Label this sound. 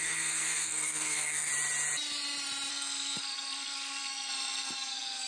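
angle grinder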